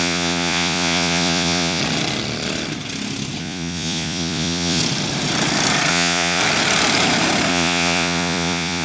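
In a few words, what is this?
lawn mower engine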